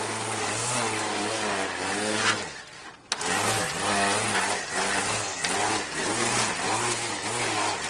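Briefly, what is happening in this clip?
Cordless string trimmer running and cutting grass, its motor hum wavering in pitch under load with a hiss from the spinning line.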